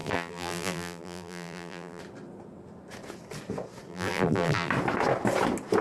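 Stiff paper shopping bag rustling and crinkling as it is handled and unfolded, in short crackles. It goes quieter about halfway through, then crinkles densely and louder near the end.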